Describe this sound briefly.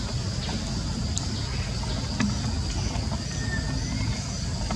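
Outdoor ambience.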